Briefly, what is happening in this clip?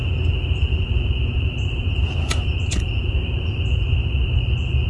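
A steady, high-pitched animal chorus, like distant calling insects or frogs.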